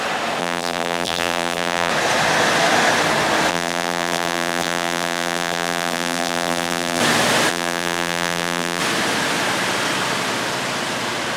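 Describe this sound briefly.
Canal passenger boat pulling away from the pier.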